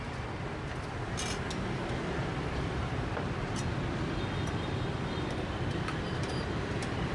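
Steady street traffic rumble, with a few light clinks of steel ladles and bowls.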